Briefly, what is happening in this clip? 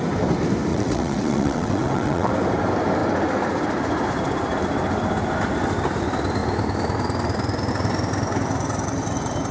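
Hastings Class 202 'Thumper' diesel-electric multiple unit pulling away and running past, its English Electric diesel engine thumping under load over the clatter of the wheels on the rails.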